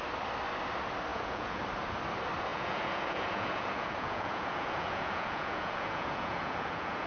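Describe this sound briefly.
A steady broad rumble of outdoor airport and traffic noise.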